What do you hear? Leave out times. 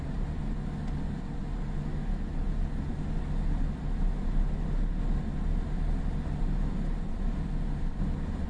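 Cabin noise of a Boeing 787-8 airliner taxiing after landing: a steady low rumble, with its engines at idle and a few faint steady tones above it.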